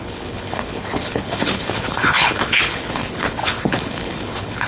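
Miniature pinscher playing with a cicada on carpet: scattered paw taps and scuffs, with a few short noisy bursts, the loudest a little past the middle.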